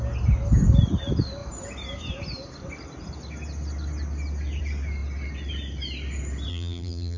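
Several small birds chirping and twittering at dusk, many short high notes overlapping, with a lower note repeating about four times a second that stops after about two seconds. A few loud low thumps about a second in, over a steady low rumble.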